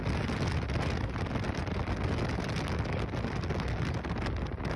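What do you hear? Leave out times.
Silence.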